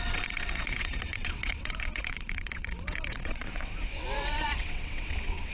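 Manta flying roller coaster in motion: wind buffeting the onboard microphone over a steady rumble and rattle from the train on the track. About three and a half seconds in, a rider's voice cries out briefly.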